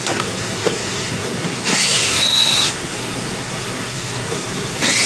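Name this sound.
cordless drill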